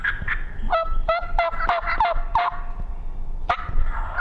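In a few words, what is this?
wild turkey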